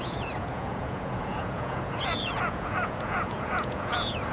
Afurada, Vila Nova de Gaia, Portugal - Estuario do Douro
Estuario do Douro. Mapa Sonoro do Rio Douro. Douros estuary. Douro River Sound Map.